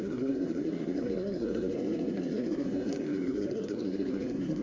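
Simulated engine rumble from an RC crawler's Sense Dual ESS sound kit, played through the truck's onboard speaker. It runs steadily, with its pitch rising slightly about two and a half seconds in as the throttle is eased on.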